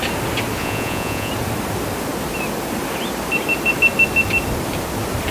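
A quick run of about seven short, high beeps at one steady pitch, a little before the middle, over a steady background hiss, with a few faint single chirps before it.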